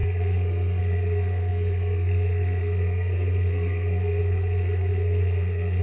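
Steady low drone of a bulk carrier's machinery carried through the ship's structure, with a few fainter steady tones above the hum and no change in speed.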